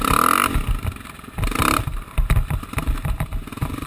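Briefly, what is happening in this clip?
Off-road vehicle engine heard from the rider's helmet.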